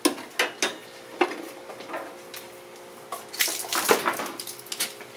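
Clicks, knocks and rattles of an electric-car charging cord and its plug connector being lifted off a wall holder and handled, with a louder cluster of knocks about three and a half to four seconds in. A faint steady hum runs underneath from about a second in.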